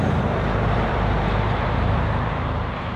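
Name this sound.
truck engine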